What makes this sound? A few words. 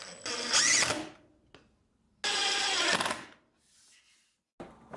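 power drill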